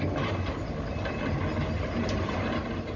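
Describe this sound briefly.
Sumitomo hydraulic excavator's diesel engine running under varying load, its hum rising and falling as it works, with irregular knocks and clunks of rock being handled and dropped into a steel dump-truck bed.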